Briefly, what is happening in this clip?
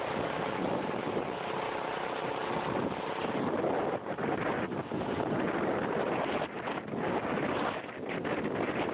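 Loud, steady rush of storm wind on the microphone while moving along a road, with a vehicle engine running under it.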